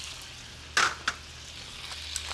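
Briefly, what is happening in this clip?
Asparagus and shallots with white wine and chicken stock sizzling steadily in a sauté pan over high heat.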